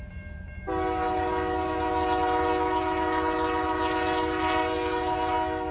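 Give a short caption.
EMD SD75I diesel locomotive's air horn sounding the grade-crossing signal: long, long, short, long, each blast a steady multi-note chord. The locomotive's low engine rumble runs underneath.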